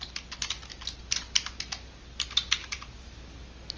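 Computer keyboard being typed on: a quick run of light keystrokes entering a password, a brief pause about two seconds in, then a few more keystrokes.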